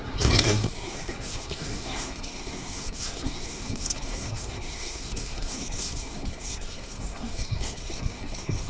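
Steel yanagiba blade being stroked back and forth on a wet whetstone, a repeated gritty rubbing scrape.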